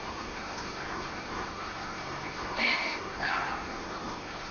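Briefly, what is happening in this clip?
Steady hiss of background noise at an indoor diving pool, the crowd and water of the venue.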